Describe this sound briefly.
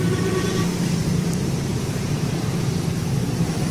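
Steady motor-vehicle traffic noise, a continuous low engine hum.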